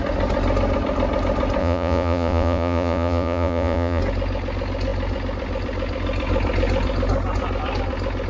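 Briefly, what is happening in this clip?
International TD9 bulldozer's diesel engine catching and running rough on its first start after about fifteen years standing abandoned, its fuel system just bled of an airlock at the injectors.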